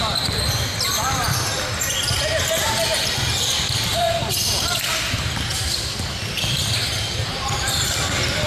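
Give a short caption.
Basketball being dribbled and bounced on a hardwood gym floor, short sharp thuds scattered throughout, over indistinct chatter and the steady hum of a large gym.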